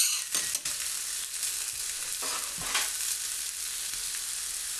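Chicken breasts frying on a hot flat-top griddle under a grill press: a steady sizzle, with a few brief knocks in the first three seconds.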